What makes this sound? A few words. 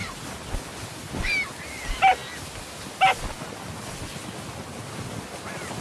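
animal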